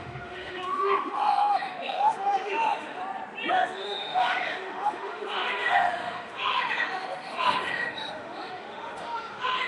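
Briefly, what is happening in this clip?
Echoing background of a large gym hall during a wrestling match: a continuous mix of distant voices from coaches and spectators, with scattered thumps of wrestlers on the mats.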